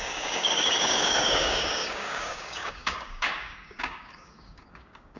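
1/18-scale RC monster truck at full throttle: its electric motor's high whine climbs and then holds over tyre noise on rough tarmac, cutting off about two seconds in. A few sharp knocks follow around three to four seconds in.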